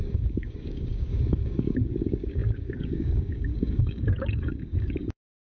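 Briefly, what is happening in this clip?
Muffled rumbling of stream water heard by an underwater camera in its waterproof housing.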